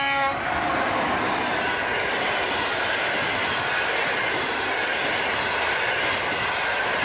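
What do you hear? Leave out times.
ChS4t electric locomotive at the head of a passenger train, approaching at speed.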